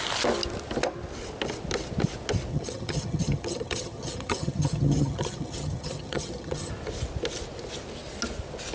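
Hands threading the barrel nut of a Henry U.S. Survival Rifle (AR-7) onto the receiver to join the barrel: rubbing and scraping of the parts with many small clicks.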